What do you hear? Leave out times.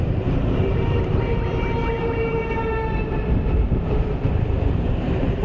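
Motorcycle accelerating up through the gears, its engine running under a heavy low rumble of wind on the microphone.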